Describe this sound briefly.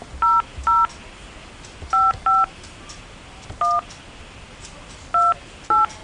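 Telephone keypad touch tones: nine short two-tone beeps in an uneven rhythm, a number being keyed into an automated phone menu.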